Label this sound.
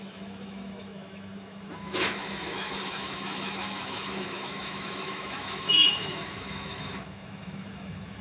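ATM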